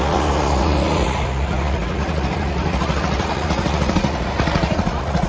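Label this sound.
go-kart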